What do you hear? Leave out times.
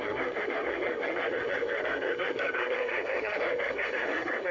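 G-scale model trains running on a garden layout.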